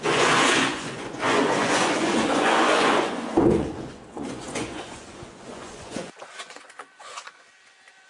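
Large black plastic Otter sled scraping and dragging over a concrete floor as it is tipped up onto its end, in two long scrapes, with a knock about three seconds in and smaller bumps after.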